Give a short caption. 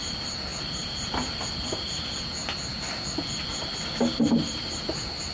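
Night insects such as crickets singing.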